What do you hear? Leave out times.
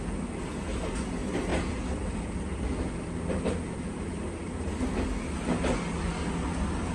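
Hankai Tramway streetcar running along its track, heard from inside the car.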